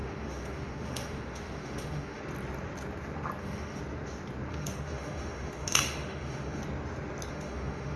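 Cooked meat on the bone being torn apart by hand, with soft wet tearing. A few light clicks come through, with one sharper click about five and a half seconds in, over a steady low hum.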